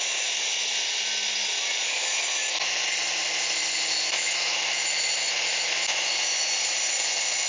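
Angle grinder's spinning abrasive disc grinding a steel screwdriver bit clamped in a vise, sharpening it to an edge. The grinding is steady and even, its tone shifting slightly about two and a half seconds in.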